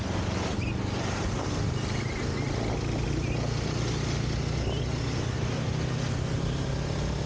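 Motorcycle engine running steadily while riding, heard from on the bike as a constant low hum under a steady rush of wind and road noise.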